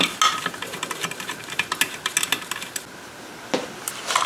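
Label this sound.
tester alarm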